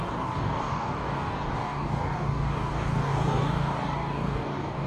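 Street traffic heard from a moving bicycle: motorbike and car engines running over a steady rush of road noise. A motorbike engine's hum grows louder from about two seconds in and eases off after four as it passes.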